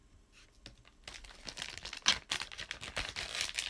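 Plastic packet of edible art transfer sheets crinkling as it is handled and opened: a rapid run of rustles and crackles that starts about a second in, with a louder crackle a little past two seconds in.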